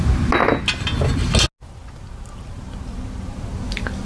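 Two sharp metallic clinks about a second apart, the second the louder, as the small worn steel pivot pin just driven out of the chair's tilt mechanism is tossed away; the sound cuts off suddenly right after the second.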